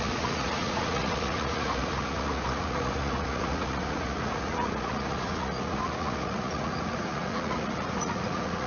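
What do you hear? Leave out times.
Small crawler bulldozer's diesel engine running steadily as it pushes and spreads gravel.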